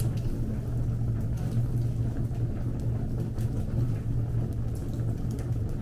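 A fire burning, with irregular sharp crackles and pops several times a second over a steady low hum.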